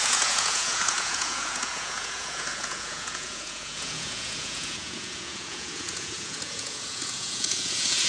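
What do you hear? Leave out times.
N gauge model electric trains running on plastic track.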